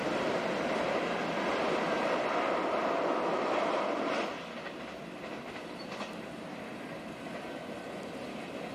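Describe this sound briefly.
Container freight train rolling along the track: steady wheel-on-rail noise from the loaded flatcars.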